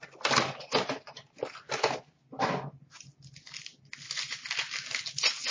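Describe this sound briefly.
Trading card box and card pack wrappers being handled and torn open.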